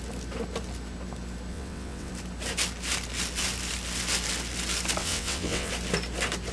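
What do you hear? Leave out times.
Kitten scrabbling and pouncing around a cardboard box.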